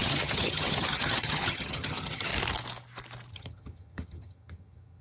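Plastic zip-top bag crinkling and rustling as it is handled and opened, for about three seconds, then a few light clicks.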